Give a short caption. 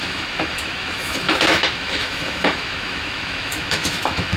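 Clear hard-plastic display case of a mini football helmet handled and turned over in the hands, giving irregular plastic clicks and knocks.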